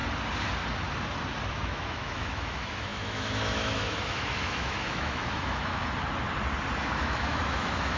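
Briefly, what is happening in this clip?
Road traffic on a busy city street: a steady hum of cars and heavier vehicles, with several louder vehicle passes swelling and fading.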